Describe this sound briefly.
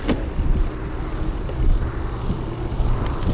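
Ride noise picked up by a camera mounted on a bicycle.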